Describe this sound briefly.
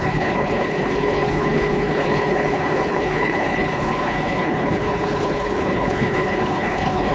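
Diesel power pack (207 kW Cummins) of a Goldhofer PST/SL-E self-propelled modular trailer running steadily: a constant engine drone with a steady whine on top.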